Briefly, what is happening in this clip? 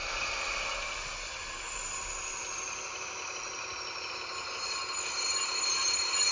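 ESU H0 model of a DB class 216 diesel locomotive running with its sound decoder playing the diesel engine sound.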